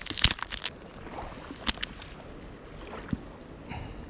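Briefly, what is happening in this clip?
Water splashing and lapping with scattered sharp knocks.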